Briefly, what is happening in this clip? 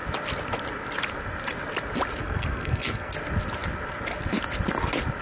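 Bare feet squelching in soft wet mud, with irregular wet sucking and popping noises as the mud grips and lets go of the toes and soles.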